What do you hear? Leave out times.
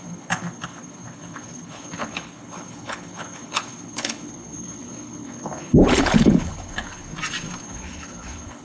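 Small clicks and taps of a screwdriver and fingers working the plastic and metal parts of a CD-ROM drive being taken apart.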